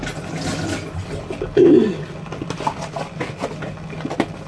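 Light clicks and knocks of a plastic container and kitchen items being handled and set down on a counter, with one short, louder falling-pitched sound about one and a half seconds in.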